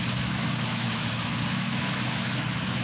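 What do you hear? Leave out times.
A boat engine running steadily as a low, unchanging drone, under a constant hiss of wind and sea.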